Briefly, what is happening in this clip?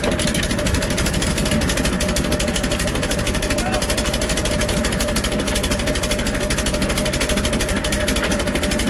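Portable concrete mixer's engine running steadily with a rapid, even clatter as its drum turns.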